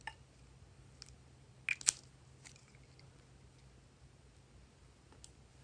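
Scissors snipping and crunching through small plastic tubes, a few sparse clicks with a loud close pair of snips about one and a half seconds in and a faint one near the end.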